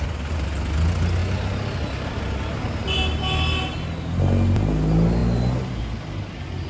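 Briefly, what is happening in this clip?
Street traffic.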